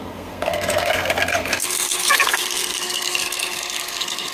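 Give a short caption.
Keurig K Elite brewer pumping hot water through its spout into a cup during a cleansing brew.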